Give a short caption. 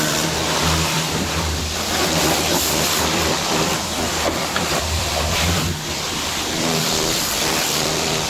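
An engine running steadily.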